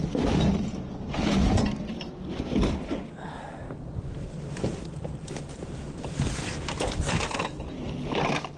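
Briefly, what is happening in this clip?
Household goods being handled and moved while sorting through boxes.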